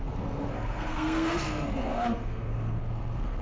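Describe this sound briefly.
Car engine heard from inside the cabin while driving hard on a racetrack: its pitch rises and falls repeatedly with throttle and gear changes, over steady road and tyre noise.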